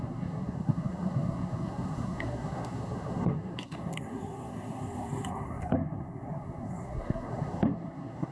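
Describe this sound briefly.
Aerial firework shells bursting: about fourteen sharp bangs at irregular intervals, sometimes two in quick succession, over a steady low background noise.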